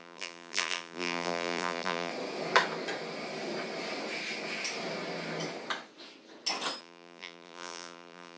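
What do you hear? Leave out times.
Spoons and chopsticks clinking and scraping against ceramic plates and bowls as people eat, in sharp separate clicks.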